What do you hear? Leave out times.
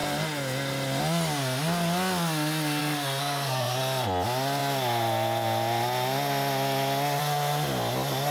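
Two-stroke gas chainsaw cutting into a western red cedar log.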